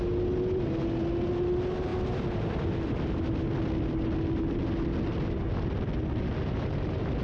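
Motorcycle engine running hard at high revs, its note held steady and sagging slowly in pitch, under heavy wind rush from riding at around 130–160 km/h.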